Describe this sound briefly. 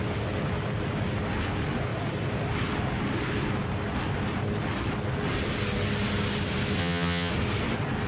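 Suzuki motorcycle engine held at high, steady revs in sixth gear at near top speed, under heavy rushing wind noise on the microphone.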